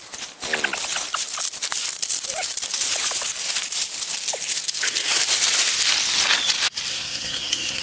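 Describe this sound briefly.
Rustling and crunching of dry leaf litter underfoot, a dense run of crackles over a steady high hiss.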